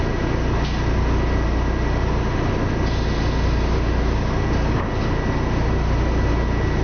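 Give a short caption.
A Baker board edger and a Wood-Mizer band sawmill running together while sawing white oak: a steady engine hum under the constant whine of spinning saws.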